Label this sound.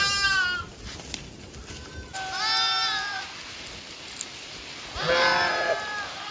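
sheep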